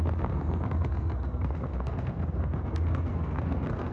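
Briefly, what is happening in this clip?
Dense fireworks barrage.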